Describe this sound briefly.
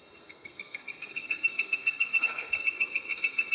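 Northern flicker giving its long call.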